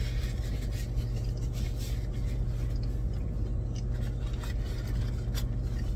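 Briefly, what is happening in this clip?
A man chewing a mouthful of chicken sandwich with his mouth closed, with faint short clicks and crackles. Under it runs a steady low hum of the car cabin.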